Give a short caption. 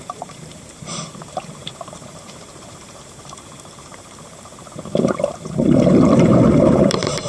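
Scuba diver's regulator breathing underwater.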